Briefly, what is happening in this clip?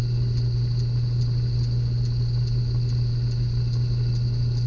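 Metal lathe running steadily with its spindle turning: an even low hum with a faint, steady high whine above it.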